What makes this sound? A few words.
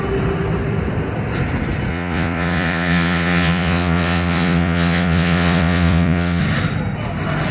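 freight train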